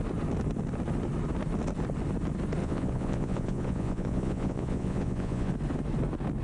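Porsche Cayman R's 3.4-litre flat-six heard from inside the cabin under full throttle at high revs, with heavy wind and road noise. It runs on after an upshift into fourth, then the driver lifts off and brakes hard for the next corner near the end.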